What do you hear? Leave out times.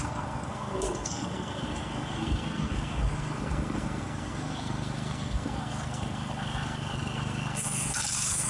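Line-striping paint machine's small gas engine running steadily.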